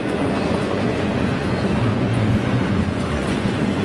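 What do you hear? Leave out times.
Double-stack container well cars of a freight train rolling past on the rails: a steady rumble and clatter of steel wheels over the track, with brief high-pitched wheel squeals several times.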